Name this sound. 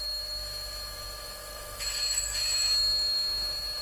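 telephone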